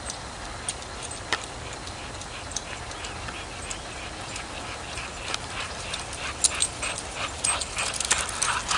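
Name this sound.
dog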